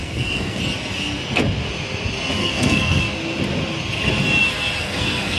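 A steady, engine-like background hum with a higher wavering tone, and one sharp click a little under one and a half seconds in.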